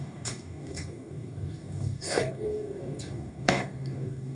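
Eating sounds of spicy instant noodles being slurped and chewed, with several sharp clinks of a metal fork and spoon against a ceramic plate; the two loudest clinks come about two and a half and three and a half seconds in.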